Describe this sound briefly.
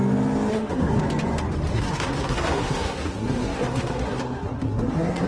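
Opel Ascona rally car's engine at full throttle on a gravel stage, heard from inside the cabin.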